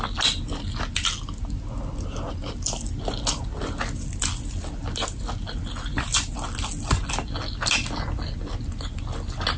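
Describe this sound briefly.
A person chewing and crunching mouthfuls of chicken fried rice.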